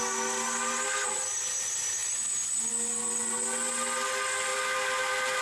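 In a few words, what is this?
steam whistle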